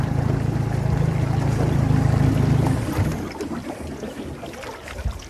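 Outboard motor of an aluminium jon boat running slowly with a steady low hum that drops away about two and a half seconds in, over wind and water against the hull.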